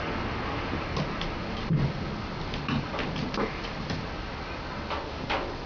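A cat's paws knocking and tapping against a mirror and its wooden stand: a few separate bumps, the heaviest about two seconds in.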